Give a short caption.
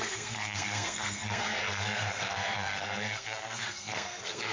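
Align T-Rex 470 electric RC helicopter flying hard 3D manoeuvres. A steady low rotor hum sits under a motor and gear whine that wavers up and down as the blades load and unload, with short whooshes of blade noise throughout.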